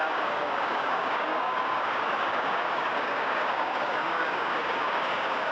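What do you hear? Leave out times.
Steady rushing of an underground stream, an unbroken noise echoing through the cave.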